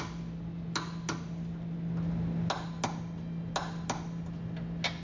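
Click-type torque wrench clicking as it reaches the set torque on the trailer hitch's half-inch mounting nuts: eight sharp metallic clicks, mostly in pairs about a third of a second apart. A steady low hum runs underneath.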